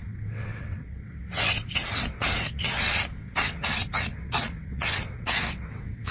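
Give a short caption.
Aerosol spray paint can spraying a dozen or so short bursts, touching up the black lower body panel of a 1986 Chevrolet Camaro.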